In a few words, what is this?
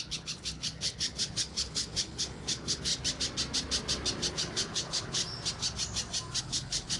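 spiderhunter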